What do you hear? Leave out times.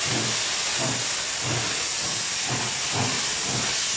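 Steam locomotive moving off through a cloud of its own steam: a loud steady hiss of escaping steam with exhaust chuffs that come faster and faster.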